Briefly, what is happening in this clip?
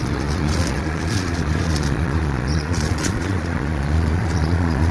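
A car driving, with a steady low engine and road rumble.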